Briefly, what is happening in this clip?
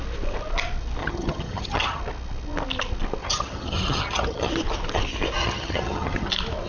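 Close-up chewing and lip smacking of a person eating rice and pork curry by hand, with many short, irregular wet mouth clicks over a low steady hum.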